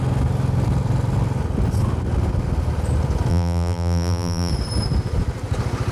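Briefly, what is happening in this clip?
Motorcycle engine running steadily while riding, with wind and road noise, heard from the rider's seat.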